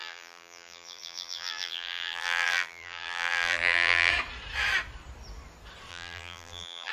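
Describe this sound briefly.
A run of different animal calls, loud stretches of calling separated by quieter gaps.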